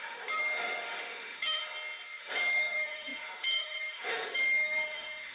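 Model 2-8-2 steam locomotive's sound system chuffing slowly at about one exhaust beat a second as it gets under way, with a steady high tone sounding between the chuffs.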